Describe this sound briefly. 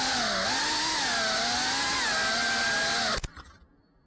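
GEPRC CineLog35 cinewhoop's brushless motors and ducted propellers, heard from the camera on board, make a loud buzzing whine whose pitch rises and falls with the throttle.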